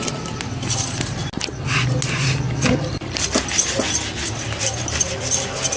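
Irregular clicks and jingles: glass and metal bangles clinking on a working wrist over an iron tawa, with a wood fire crackling in a clay chulha beneath.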